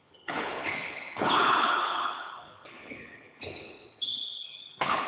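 Badminton rally: rackets striking the shuttlecock about six times in quick exchange, each hit a sharp crack that rings on in a large hall, the loudest about a second in.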